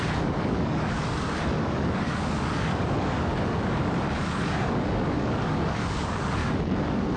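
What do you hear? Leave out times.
Heavy wind buffeting on the microphone over a Yamaha NMAX 155 scooter's single-cylinder engine and CRP bolt-on aftermarket exhaust, ridden at a steady road speed. The noise is loud and even throughout.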